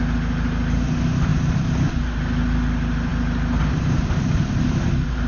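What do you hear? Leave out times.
Opel Zafira A's 2.0 four-cylinder turbodiesel (Y20DTH) idling steadily at about 900–1000 rpm, heard from inside the cabin.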